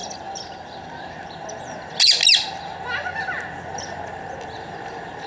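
Rose-ringed parakeet giving two loud, harsh screeches in quick succession about two seconds in, then a fainter call. Faint chirps of small birds are heard throughout.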